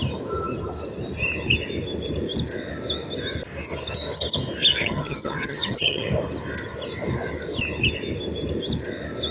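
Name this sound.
birds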